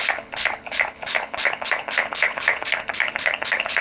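Finger-pump spray bottle of Beauty Bay Oil Control Priming Mist pumped over and over in quick succession, about four short spritzes a second, each a brief hiss.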